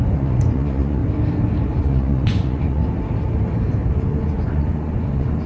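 Steady low rumble of outdoor background noise with a faint hum, and a brief high chirp about two seconds in.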